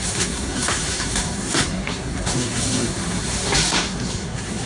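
A few soft knocks and clatters of objects being handled, over a steady low hum.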